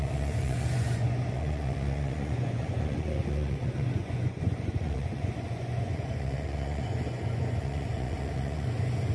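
Diesel locomotive engine running steadily with a deep, low rumble, with a brief hiss about half a second in.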